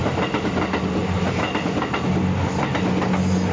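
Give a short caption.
JR West Series 87 (Twilight Express Mizukaze) diesel-hybrid train passing: a steady engine hum under the rumble of the cars.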